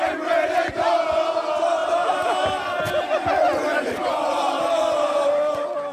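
Crowd of football fans chanting in unison, many male voices singing a loud chant on long held notes.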